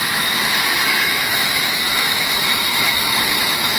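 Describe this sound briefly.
Large sawmill band saw running steadily while a timber beam is fed through its blade, an even mechanical noise with a high steady whine.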